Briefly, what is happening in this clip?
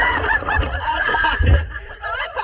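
Several people laughing and snickering together at the water's surface, with low rumbles of water splashing close to the camera.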